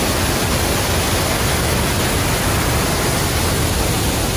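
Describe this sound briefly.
Small waterfall rushing over rocks: a steady, even rush of falling water.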